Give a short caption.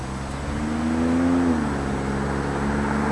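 2007 Pontiac G6 GT's 3.5 L V6 through a Classic Performance GT-R aftermarket exhaust, accelerating.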